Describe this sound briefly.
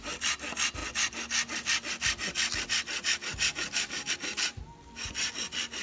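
Hand saw cutting through a green culm of wild sang bamboo in quick, even back-and-forth strokes.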